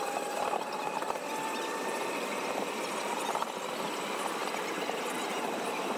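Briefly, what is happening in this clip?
Preserved Brooklyn Union Elevated gate car running along the track, with loud, steady wheel and rail noise. Over it a whine rises slowly in pitch as the car picks up speed.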